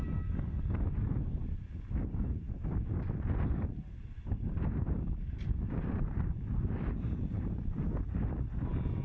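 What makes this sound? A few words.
siren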